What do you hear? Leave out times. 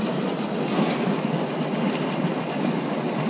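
Wind blowing across the microphone: a steady rough rumble with no clear rhythm.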